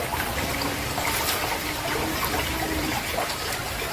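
Small, clear, slow-flowing stream trickling faintly and steadily.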